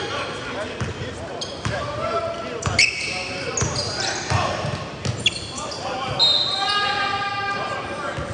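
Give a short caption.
A basketball bouncing on a hardwood gym floor in scattered knocks, with players' and spectators' voices echoing in the large gym.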